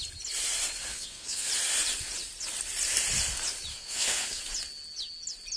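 Footsteps swishing through tall dry grass, a rustle every half second or so, with a dull bump about three seconds in. Small birds chirp in short high notes over a steady, thin, high tone.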